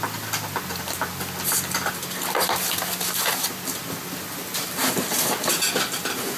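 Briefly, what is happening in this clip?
Cat chewing and gnawing on a shoe: faint, scattered soft clicks and rustles.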